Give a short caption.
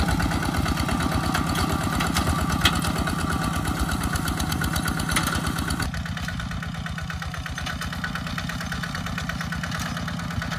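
Walking tractor's single-cylinder diesel engine running steadily with a rapid, even chug while it pulls a disc plough through the soil.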